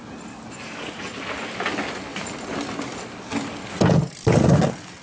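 Small wheels rolling, getting louder over a few seconds, then two loud bangs about half a second apart as the rider hits the ramp.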